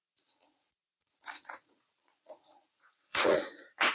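Electrical tape being pulled off the roll and wrapped around a cut jumper wire on an electric motorbike's controller wiring, in short separate rips: a few faint ones, then a louder, fuller one about three and a half seconds in.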